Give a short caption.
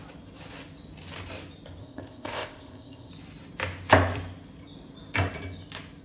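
Knife cutting through watermelon and knocking on a cutting board: about ten sharp chops at irregular intervals.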